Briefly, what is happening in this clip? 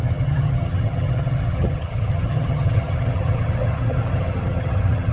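LiuGong bulldozer's diesel engine running steadily under load, a low constant note with occasional short knocks.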